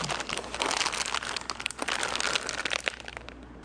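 Plastic bag of soft plastic fishing baits crinkling and rustling as it is handled, a dense crackle that eases off about three seconds in.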